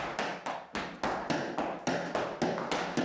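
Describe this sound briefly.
Flamenco footwork with a cane: shoes and cane striking the floor in a fast, rhythmic run of sharp taps, with a couple of brief pauses.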